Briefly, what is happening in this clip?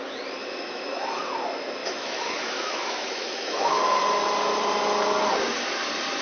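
Torq-Cut 22 CNC vertical mill running a drilling cycle on a steel bracket: motor whines that rise and fall over a steady hiss.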